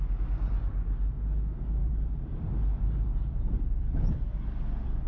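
Steady rumble and road noise of a moving vehicle, heard from inside it, with a brief sharp high sound about four seconds in.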